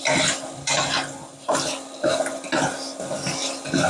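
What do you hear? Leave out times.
Wooden spatula stir-frying carrot pieces in a non-stick frying pan.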